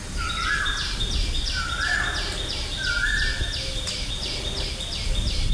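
Birds calling: a rising two-note call repeated four times, about a second and a half apart, over a quick high series of chirps at about three a second.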